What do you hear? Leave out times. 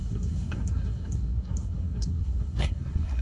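Gear oil trickling from a rear differential's drain hole into a plastic drain pan.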